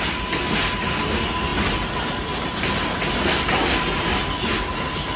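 New York City Subway R188 train rolling along the track, its wheels clicking unevenly over the rail joints, with a thin steady whine that stops near the end.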